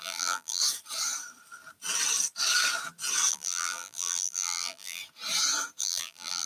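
A 220-grit stone on a guided rod sharpener rasping in quick back-and-forth strokes along the steel blade of a Spyderco Paramilitary 2, about two strokes a second, grinding the bevel and raising a burr.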